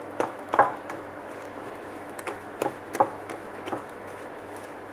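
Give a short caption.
A wire whisk beats thick donut batter in a glass bowl.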